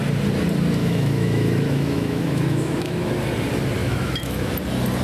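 A steady, loud low hum runs throughout, and a spoon and chopsticks clink a few times against a ceramic soup bowl near the end.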